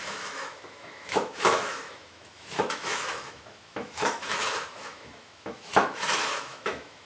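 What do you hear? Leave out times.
Chef's knife slicing a bell pepper into thin slices on a wooden cutting board: about a dozen uneven strokes, each a crisp cut ending in a knock of the blade on the board.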